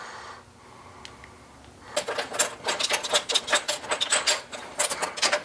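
Socket ratchet clicking in quick, irregular runs, starting about one and a half seconds in and stopping near the end, as a spark plug is backed out of the engine.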